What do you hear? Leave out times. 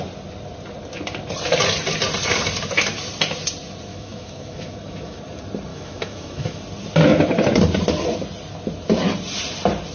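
A slotted metal spatula stirs and scrapes sooji halwa around a metal pan in spells, while the cooking semolina mixture sizzles.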